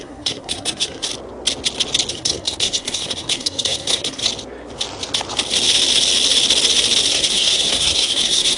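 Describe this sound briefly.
Western diamondback rattlesnakes rattling.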